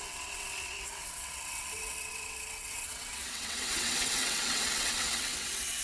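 Milling machine running as a cutter bores a hole through a brass plate, a steady noisy hiss of the spindle and cut. The sound shifts and gets a little louder about four seconds in.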